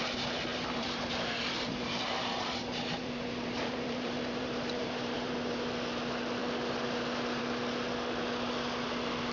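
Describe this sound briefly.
Engine-driven fire pump running steadily with a constant hum, over the hiss of hoses spraying water.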